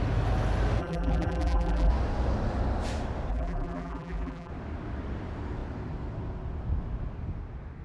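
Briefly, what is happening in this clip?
Heavy diesel tractor-trailers and other traffic passing on a city street.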